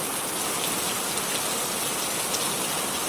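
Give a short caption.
Heavy rain falling steadily: a dense, even hiss of rain with scattered drop ticks and no change in strength.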